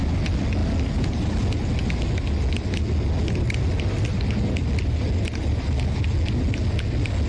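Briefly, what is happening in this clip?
Loud steady rumbling noise with scattered faint ticks, cutting off suddenly.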